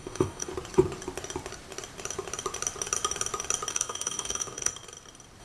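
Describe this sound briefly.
Small wire whisk beating raspberry purée into a thick creamy mixture in a glass bowl.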